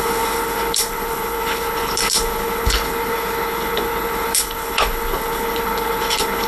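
A handful of light clicks and taps from small parts and tools being handled on a workbench, one a duller knock about two and a half seconds in, over a steady faint high whine.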